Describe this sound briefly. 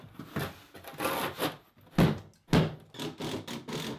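Knocks and thunks of a Wedi foam-core building panel being handled and set against the studs.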